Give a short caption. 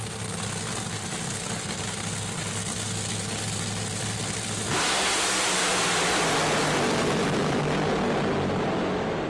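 Top Fuel dragster's supercharged nitromethane V8 idling with a steady note.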